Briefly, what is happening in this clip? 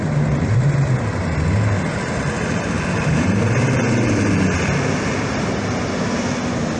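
An engine revving up and down over and over, its pitch rising and falling, over the steady wash of breaking surf and wind on the microphone.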